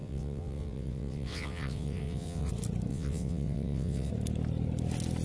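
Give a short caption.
A steady low engine hum.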